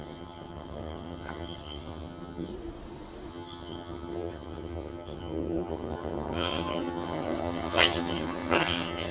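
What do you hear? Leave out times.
An engine speeding up.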